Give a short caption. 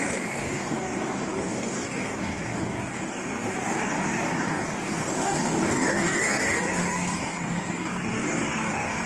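Several go-kart engines running as karts lap the track, their pitch rising and falling as they come through the corner and accelerate away.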